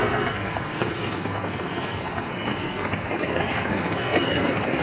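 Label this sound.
rain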